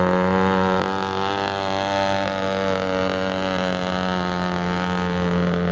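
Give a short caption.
Straight-piped 21.2 cc Echo two-stroke string-trimmer engine driving an RC boat, running at high revs.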